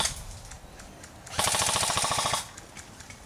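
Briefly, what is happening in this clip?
Airsoft rifle firing two full-auto bursts, each a fast rattle of shots.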